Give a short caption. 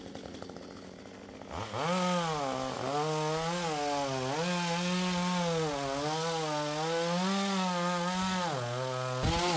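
Two-stroke Stihl chainsaw cutting mahogany, the engine's pitch wavering as it works under load.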